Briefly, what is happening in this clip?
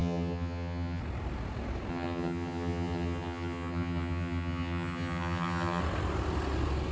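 Tractor engines running as tractors go by one after another, the sound swelling and fading as each passes, over a steady low rumble.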